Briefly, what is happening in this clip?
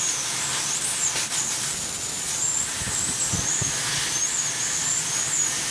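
12 kW fiber laser cutter cutting 16 mm stainless steel plate: a steady hiss of assist gas jetting from the cutting nozzle, with a high whistle that wavers up and down as the head moves. A few short ticks sound along the way.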